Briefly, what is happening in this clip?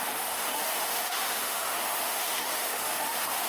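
Indoor rowing machine in use: its air-resistance fan flywheel gives a steady whooshing hiss.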